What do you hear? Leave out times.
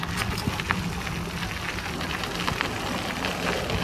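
Bicycle rolling along a forest path: a constant crackle of small ticks from the tyres over the ground, over a steady low rumble.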